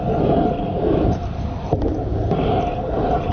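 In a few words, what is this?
scooter wheels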